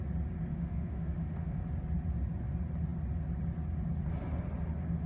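Steady low rumble and hum of running heavy machinery, such as an idling engine or plant equipment, unchanging throughout.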